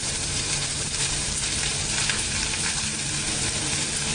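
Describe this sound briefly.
Bacon strips sizzling in a hot frying pan.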